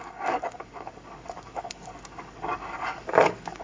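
Light clicks and rubbing from fingers handling the small brass-and-plastic heating element of a Dellorto automatic choke, with several short breaths close to the microphone. The loudest breath comes about three and a half seconds in.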